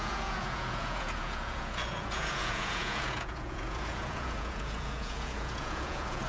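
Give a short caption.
UTB U650 tractor's diesel engine running steadily under load, pulling a seed drill, with its pitch drifting up and down a little.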